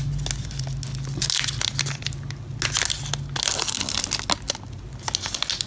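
Foil wrapper of a Topps T206 baseball card pack being torn open and crinkled by hand: irregular crackles and rips, the loudest about a second in.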